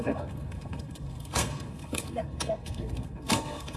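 Two sharp clacks about two seconds apart from an ambulance stretcher's metal frame as it is handled and set at height, over a low steady rumble.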